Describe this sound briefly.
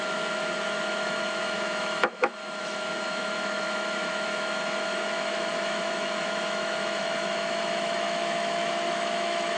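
Steady whine of a small electric motor, several steady tones over a hiss.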